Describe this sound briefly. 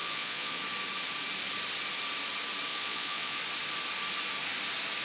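Biscuit production line machinery running: a loud, steady hiss of conveyors and motors with a constant whining tone over it.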